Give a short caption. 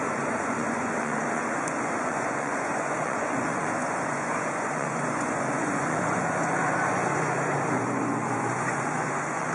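Steady rushing noise of wind buffeting a bicycle-mounted camera's microphone, mixed with the swish of the bicycle's wheels pushing through flood water, with a faint low engine hum from motor traffic in the water.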